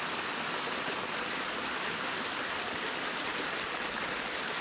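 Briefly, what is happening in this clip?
Small stream cascading over rocks, a close, steady rush of running water.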